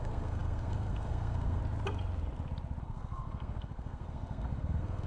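Single-cylinder engine of a CFMoto 250NK motorcycle running at low revs, heard from the rider's helmet. About two and a half seconds in, its steady note gives way to an even, pulsing idle.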